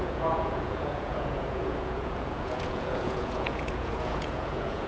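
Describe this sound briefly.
Light metallic clicks and ticks from small tackle hardware being handled: a stainless gate clip, pulleys and crimping pliers closing on a crimp sleeve.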